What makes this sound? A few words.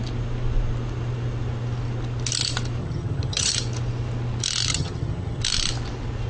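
ratchet wrench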